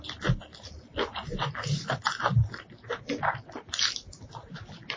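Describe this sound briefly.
Close-miked eating sounds: a person chewing and biting a mouthful of chicken biryani, with many sharp crunches and wet mouth clicks at an irregular pace.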